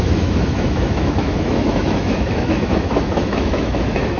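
CSX freight train's cars rolling past, a steady rumble of steel wheels on rail with irregular clacks as the wheels cross rail joints.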